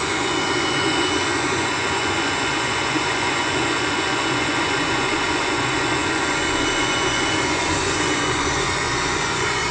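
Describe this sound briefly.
Webasto Thermo Top C coolant heater starting from cold: clicks as the timer switches it on.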